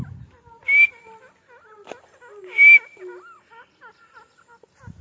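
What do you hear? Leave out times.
A teetar (francolin) calling.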